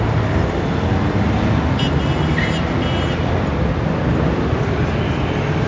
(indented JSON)
{
  "title": "paris, arc de triomphe, traffic",
  "date": "2009-12-12 13:27:00",
  "description": "afternoon traffic surrounding the monument with occassional whistles of a police man\ninternational cityscapes - topographic field recordings and social ambiences",
  "latitude": "48.87",
  "longitude": "2.30",
  "altitude": "70",
  "timezone": "Europe/Berlin"
}